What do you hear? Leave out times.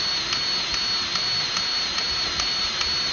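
Battery-powered grease gun running steadily, with a high motor whine and a rapid regular pumping tick, forcing grease into a mini excavator's track adjuster to push the idler wheel out and tighten the loose rubber track.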